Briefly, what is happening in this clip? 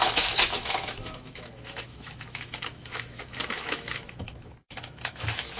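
Foil trading-card pack wrapper crinkling and tearing as it is pulled open by hand.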